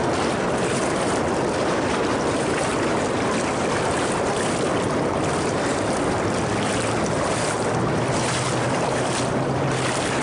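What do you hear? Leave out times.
Steady rush of river water pouring over a low-head dam.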